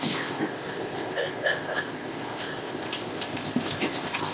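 A corgi puppy scrambling about, with faint scattered clicks and rustles and a brief, faint whimper about one and a half seconds in.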